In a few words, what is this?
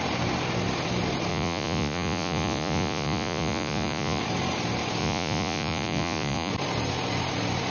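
bandsaw mill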